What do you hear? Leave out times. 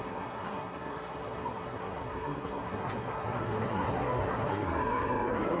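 Jet engines of a landing Boeing 737 during its runway roll-out.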